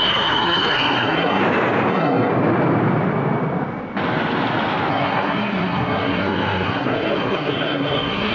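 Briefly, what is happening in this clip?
Jet airliner passing overhead, a high whine over its noise falling slowly in pitch.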